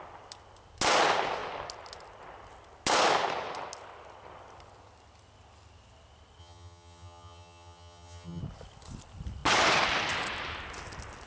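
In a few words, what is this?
pistol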